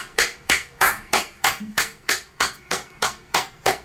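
A steady run of sharp, evenly spaced strikes, about three a second, each dying away quickly.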